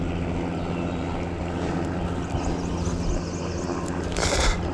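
Steady low motor hum, with a short burst of rustling noise about four and a half seconds in.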